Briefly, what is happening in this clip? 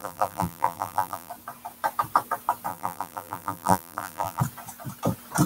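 Paintbrush tip dabbing dots of paint onto a canvas.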